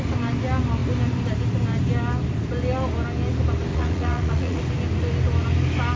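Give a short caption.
Indistinct voices of several people talking in the background, over a steady low rumble.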